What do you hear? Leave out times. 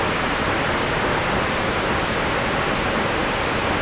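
Airflow and propeller noise picked up by a camera riding on an E-Flite F4U Corsair RC plane in flight, powered by a Cobra C-2820 brushless electric motor: a loud, steady rushing hiss with a faint steady tone under it.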